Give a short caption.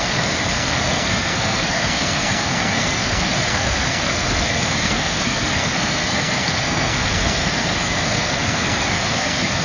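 Water spilling in thin sheets down a stone-block waterfall fountain into its basin: a steady, even rush.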